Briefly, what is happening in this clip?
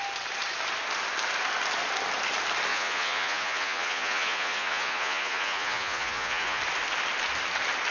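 Concert audience applauding steadily in a reverberant concert hall.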